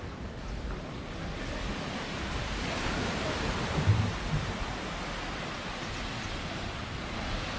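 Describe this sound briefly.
Small waves breaking and washing up a sandy beach, with some wind on the microphone.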